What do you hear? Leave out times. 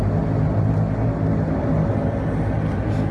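Dash 8's twin turboprop engines and propellers droning steadily, heard from inside the cabin as the aircraft taxis.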